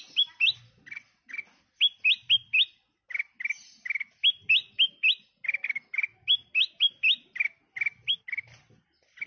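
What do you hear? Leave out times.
Kutilang emas (ruby-throated bulbul) singing a long run of loud, clear chirps: single lower notes alternate with quick runs of three or four higher, upward-sliding notes, with a few short pauses.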